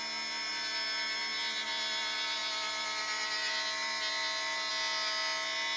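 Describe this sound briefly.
Rotary tool with an abrasive cut-off disc grinding a circlip groove into a steel shaft turning in a lathe: a steady high-pitched whine with grinding hiss.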